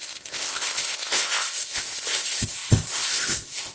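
Empty foil trading-card pack wrappers crinkling and being crumpled by hand, with two short knocks close together about three seconds in.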